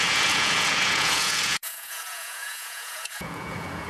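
Dosa batter sizzling on a hot cast-iron tawa as a ladle spreads it round, a steady hiss with a light rubbing scrape. The sound breaks off abruptly a little under two seconds in, and a fainter hiss follows.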